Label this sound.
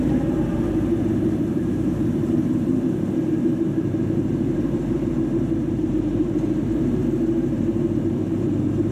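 car engine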